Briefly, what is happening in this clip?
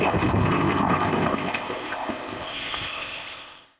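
Underwater recording of scuba divers breathing through their regulators.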